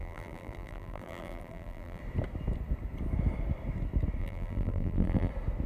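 Wind buffeting the microphone: a gusty, uneven low rumble that grows louder about two seconds in.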